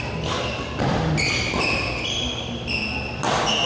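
Badminton doubles rally: sharp racket strikes on the shuttlecock, the loudest two near the end, with short high squeaks from court shoes on the floor between them.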